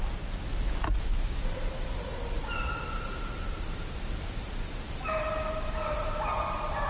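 Pack of hunting dogs giving tongue in the distance while running a fox: one held call near two and a half seconds in, then several voices overlapping from about four and a half seconds in. A single sharp knock about half a second in.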